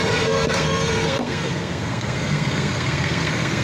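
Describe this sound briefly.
Meat cleaver chopping a goat's head on a wooden stump block.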